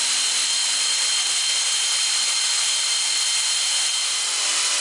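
Pneumatic air ratchet running continuously, tightening a bolt on a battery hold-down bracket: a steady high whine over loud air hiss.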